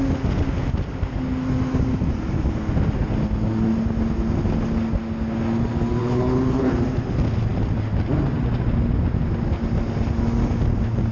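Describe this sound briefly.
Yamaha MT-09's three-cylinder engine running under heavy wind noise at high speed. As the wind eases, its note rises and falls, with sudden jumps in pitch at the gear changes.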